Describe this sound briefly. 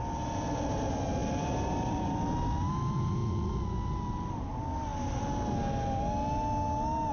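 Electric motors and propellers of an FPV chase quad whining at high throttle, heard from its onboard camera: one steady high whine that drifts slightly up and down in pitch as the throttle changes, over constant wind rush on the microphone.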